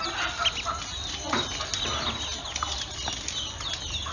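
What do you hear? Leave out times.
A group of Pekin ducklings peeping together, a dense stream of rapid, overlapping high peeps with louder bunches of calls now and then, over scattered clicks of bills pecking at feed in a metal basin.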